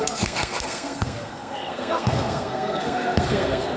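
Basketball bouncing on a court floor as it is dribbled, a string of unevenly spaced bounces.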